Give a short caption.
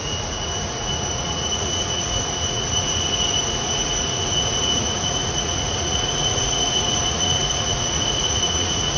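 Price Induction DGEN 380 turbofan running on a test bench: a steady high turbine whine over a rush of air.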